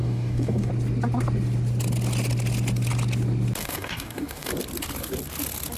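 A steady low hum that stops abruptly about three and a half seconds in, followed by the crinkling and rustling of a plastic instant-noodle wrapper and a torn seasoning sachet as the noodle block is pulled out and the flakes are shaken over the bowl.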